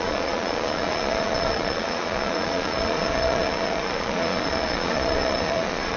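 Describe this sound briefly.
Upright vacuum cleaner running steadily while being pushed over a rug, with a constant motor whine and a fainter high whistle above it.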